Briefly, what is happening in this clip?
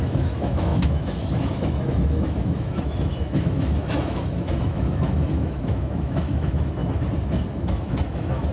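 Passenger train running along the track.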